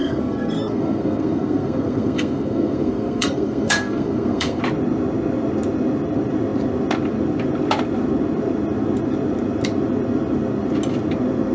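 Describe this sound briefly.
Steady rushing noise of a running forge, with scattered sharp metallic clicks and taps as steel and tools are handled on the anvil.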